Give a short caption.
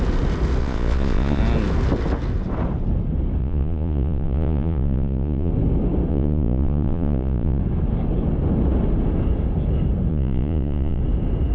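Steady rumble of wind on the microphone, mixed with engine and tyre noise, while riding a motorcycle along a road.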